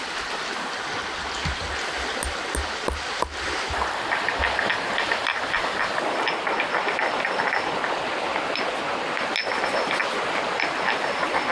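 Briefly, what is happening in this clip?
A steady rush of flowing river water.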